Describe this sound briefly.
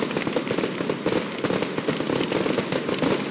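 Fireworks finale: a continuous barrage of overlapping bangs and crackle from many shells bursting at once.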